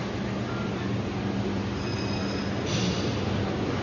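Steady low mechanical hum of a large store's background noise, with a short hiss about three seconds in.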